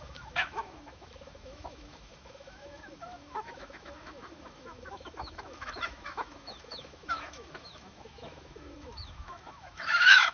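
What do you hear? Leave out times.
Free-range chickens clucking as they feed.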